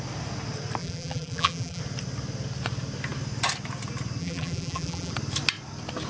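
A steady low engine-like drone with a fine even pulse runs throughout, dipping briefly near the end. Over it come small scattered splashes and drips of water as slippery aloe vera gel pieces are worked and lifted by hand in a basin of water.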